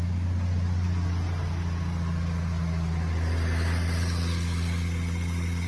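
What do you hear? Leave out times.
Ursus C-3110's Perkins six-cylinder diesel running steadily under load, pulling a reversible plough through heavy clay.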